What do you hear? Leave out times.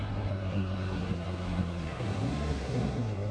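Motorcycle engines accelerating hard through the gears.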